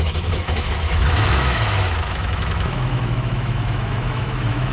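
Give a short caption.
1965 Unimog's engine running as the truck is driven, heard from inside its cab. Its low note steps up and down several times.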